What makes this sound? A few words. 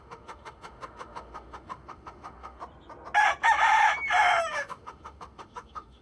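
rooster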